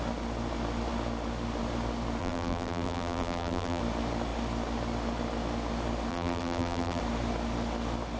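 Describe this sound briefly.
20-year-old Kenmore R-22 central air conditioner's outdoor condensing unit running: the condenser fan blows a steady rush of air over a constant low hum.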